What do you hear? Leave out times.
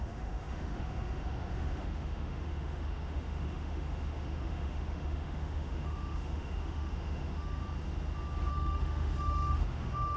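Diesel locomotive engine rumbling steadily.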